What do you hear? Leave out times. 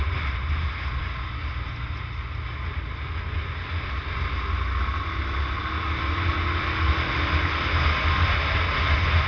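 Small motorcycle riding along at speed: wind rumbling on the microphone over the running engine and road noise.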